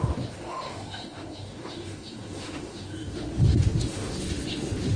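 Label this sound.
bird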